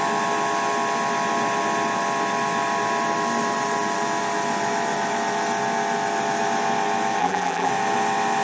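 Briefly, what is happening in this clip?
Laser cutting machine running while its head cuts lines into a flat die board: a loud, steady mechanical hum with several constant tones.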